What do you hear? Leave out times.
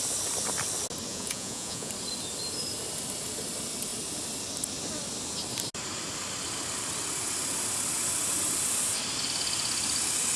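Water boiling hard in a metal basin over a wood fire, heard as a steady high hiss with forest insects mixed in. The hiss jumps in level several times.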